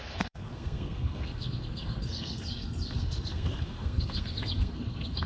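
Small songbirds chirping: a busy run of short, quick notes, most sweeping downward, over a low rumble.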